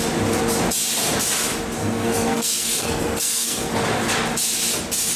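Wire mesh welding machine at work: a sharp hiss repeats about once or twice a second as its welding heads cycle, over a steady hum.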